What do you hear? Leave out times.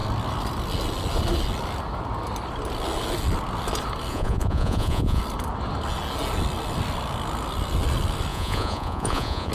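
A BMX bike ridden through a concrete skatepark bowl: wind buffets the handlebar-mounted camera's microphone and the tyres roll on concrete.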